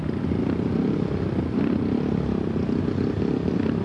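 Four speedway bikes' 500 cc single-cylinder engines running together at the start line, revving up and down in uneven blips as the riders wait for the tapes to go up.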